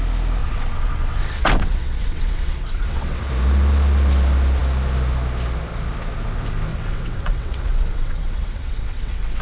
start engine
Starting engine of a
Mitsubishi Montero, model 97
start, engine, car